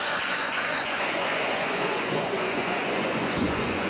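Spectators applauding steadily after a point.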